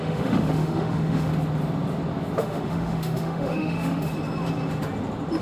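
Mercedes-Benz Citaro C2 city bus standing at idle, a steady mechanical hum with a sharp click about two and a half seconds in.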